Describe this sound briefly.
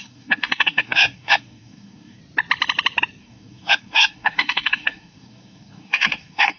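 Common moorhen calling over and over, in short notes and quick runs of several notes with brief pauses between them, over a faint low hum.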